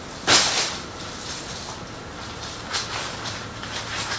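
Rustling of a non-woven fabric shoe dust bag as it is handled, with one loud, brief rustle about half a second in and softer rustles about three seconds in and near the end.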